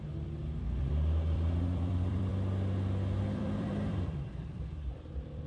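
Jeep Wrangler LJ rock crawler's engine revving up under load as it climbs a rock ledge. It holds the higher revs for about three seconds, then drops back toward idle about four seconds in.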